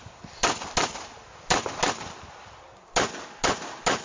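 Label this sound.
pistol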